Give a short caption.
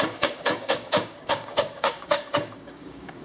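Chef's knife chopping green onions on a plastic cutting board.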